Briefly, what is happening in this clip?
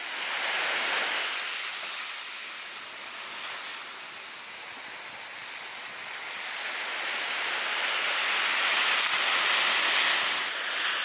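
Surf washing onto the beach in slow swells, with some wind.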